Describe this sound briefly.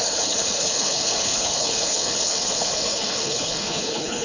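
Miniature gas turbines of large-scale radio-controlled L-39 Albatros jet models running with a steady loud whine.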